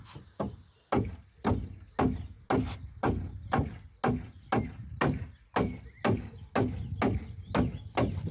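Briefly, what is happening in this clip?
Hammer driving nails into the wooden frame of a window being fixed into a timber stud wall.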